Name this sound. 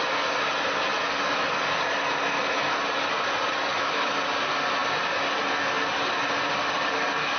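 hair dryer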